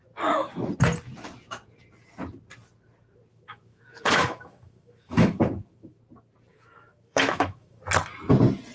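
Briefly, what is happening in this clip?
Scattered knocks, clatters and rustles of objects being handled and moved about, with silence between.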